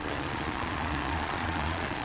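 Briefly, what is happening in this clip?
John Deere 410E backhoe's four-cylinder 4045T diesel engine running, its speed stepping up and down several times.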